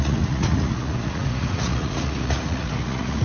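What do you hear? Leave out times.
A TEP70 diesel locomotive running light past the listener, its V16 diesel engine giving a steady low rumble, with a few sharp clicks from the wheels on the rails.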